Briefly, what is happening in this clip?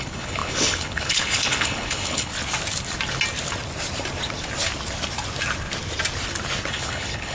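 Norwegian elkhound puppies eating together from a metal dish: irregular wet smacking, lapping and chewing clicks.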